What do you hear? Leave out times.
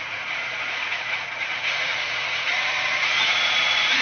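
Electric drill running steadily, spinning a Mopar distributor shaft so its magnetic pickup makes a signal.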